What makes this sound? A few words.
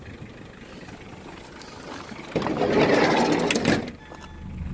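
vehicle engine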